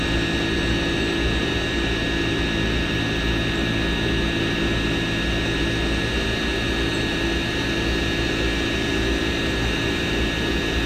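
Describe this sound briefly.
Steady whine and rushing hum of aircraft propellers and motors: several unchanging tones over a low rumble, level and even throughout.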